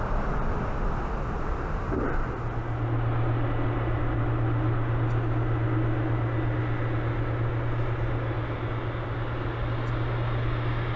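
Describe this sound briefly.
Boeing 777 freighter's GE90 turbofans running at taxi power: a steady broad jet rumble.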